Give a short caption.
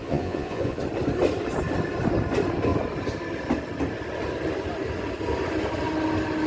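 Mumbai suburban electric local train running, heard from its open doorway: the wheels clatter over the rail joints, under a steady whine that slowly falls in pitch.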